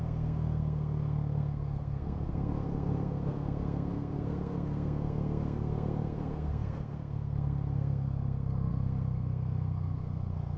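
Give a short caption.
Suzuki GSX-S125's single-cylinder four-stroke engine running under way.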